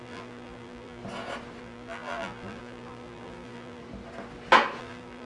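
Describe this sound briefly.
Pencil scratching on paper in short, faint strokes.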